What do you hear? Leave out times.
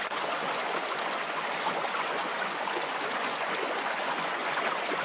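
Steady running water, like a flowing stream, with no change in level.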